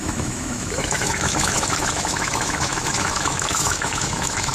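Beef bhuna bubbling and crackling hard in a steel pot on the hob, a steady hiss of small pops that gets louder about a second in. The meat's own juices are boiling down in the last minutes of cooking.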